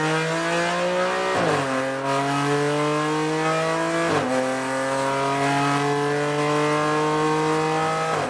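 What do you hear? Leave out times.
BMW M4 GT4 race car's twin-turbo straight-six engine, heard from inside the cockpit. It accelerates hard up through the gears.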